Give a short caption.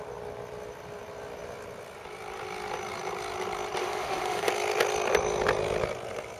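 Battery-powered model railbus running along garden railway track: its small electric motor and gears give a steady whine with light clicks of the wheels on the rails.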